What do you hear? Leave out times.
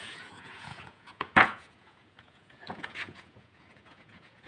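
A hardcover picture book being handled and opened.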